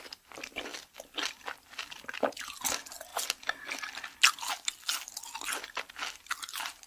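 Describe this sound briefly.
Close-up chewing of giant pupae (wang-beondegi): wet crunching, with the shells clicking and popping between the teeth.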